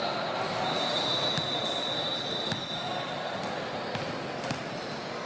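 Basketballs bouncing on a gym floor: a few scattered thumps over steady background noise.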